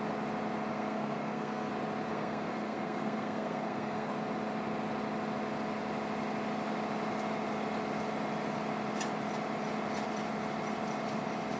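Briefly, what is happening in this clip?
Flatbed tow truck's engine idling steadily.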